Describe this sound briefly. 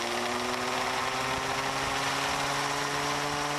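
Bambino go-kart's small engine running hard, heard from on board the kart.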